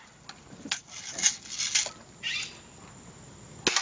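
BB gun shots: a few sharp snapping clicks, with the loudest one near the end.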